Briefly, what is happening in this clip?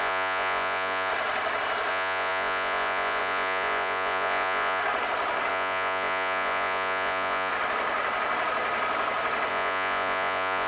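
Tractor engine running steadily while its front loader lifts.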